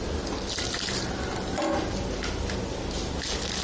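Rasam being strained onto rice through a wire-mesh sieve, with a spoon pressing the cooked tomato pulp and the liquid running through. Faint, with a few light clicks and one louder short knock about two seconds in.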